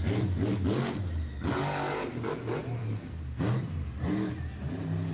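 Monster truck engine revving hard in repeated surges, its pitch rising and falling as the truck drives and jumps on the dirt.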